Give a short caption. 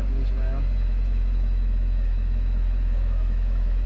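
Third-gen Camaro Z28's tuned-port-injected V8 idling steadily.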